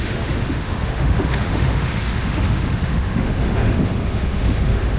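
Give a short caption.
Wind buffeting the microphone over the steady wash of a choppy sea against a boat's hull.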